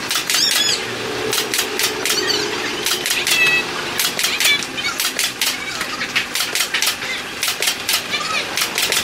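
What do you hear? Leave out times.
Pneumatic nail gun firing again and again into bamboo slats: sharp clacks, often two in quick succession, in irregular runs of shots.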